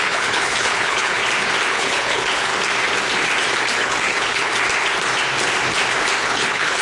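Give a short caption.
Audience applauding steadily: many hands clapping at once in a hall.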